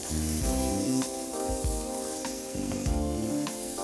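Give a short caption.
Bread frying in butter on a hot griddle, sizzling steadily with scattered small crackles and pops.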